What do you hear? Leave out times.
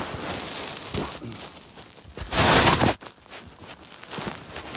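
Close-up handling noise as a mailed package is opened: rustling, rubbing and bumping near the microphone.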